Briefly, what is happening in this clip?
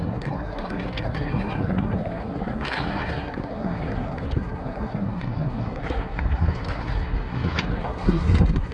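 Sea water lapping and splashing around an inner-tube fishing float, with wind buffeting the microphone.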